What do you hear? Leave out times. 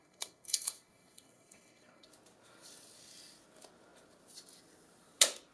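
Thin plastic wrap being peeled by hand off the cells of a lithium polymer battery pack. It makes scattered sharp snaps and crackles.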